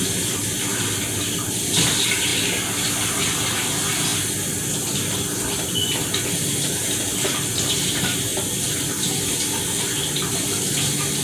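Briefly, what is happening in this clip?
Kitchen faucet running steadily into the sink while raw cube steak is rinsed under it, with a few light knocks.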